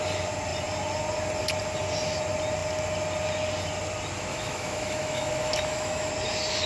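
Steady outdoor background: an even high hum with a few faint chirps and a single sharp click about two seconds in. The mating cats make no audible call.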